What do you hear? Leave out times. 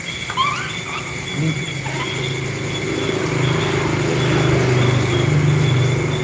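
Steady high-pitched insect trilling at night.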